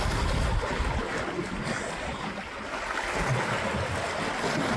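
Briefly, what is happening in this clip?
Sea swell washing against the rocks at the waterline.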